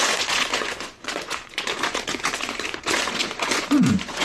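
Clear plastic snack bag crinkling as it is handled and worked open by hand, in several rustling bursts with a short pause after about a second. Near the end a brief voice sound falling in pitch, the loudest moment.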